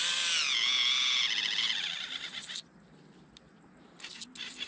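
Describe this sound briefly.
Battery-powered electric callus remover with fishing line wound on its roller.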